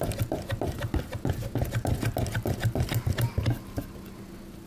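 A whisk mixing brown gravy in a plastic container, in quick, even, clicking strokes about three a second. The strokes stop about three and a half seconds in.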